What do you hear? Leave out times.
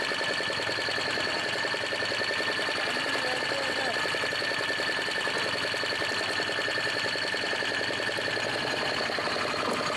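A boat engine running steadily, its rapid firing pulse even throughout, with a steady high-pitched whine over it.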